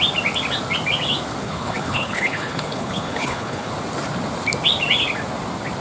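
Red-whiskered bulbul calling in short, quick chirps that come in a few bursts, the liveliest at the start and again about four and a half seconds in.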